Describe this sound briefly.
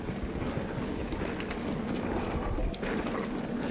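Mountain bike rolling along a dirt singletrack trail: steady tyre and frame rattle with a few sharp clicks, and wind rumble on the microphone.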